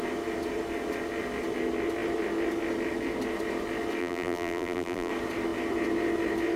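Electric roller shutter lowering over a window: a steady motor hum with a faint, evenly repeating rattle of the rolling slats.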